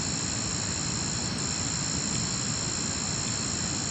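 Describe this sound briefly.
Steady chorus of evening insects, several high trills held at once without a break.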